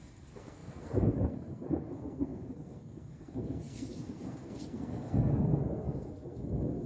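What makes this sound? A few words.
thunder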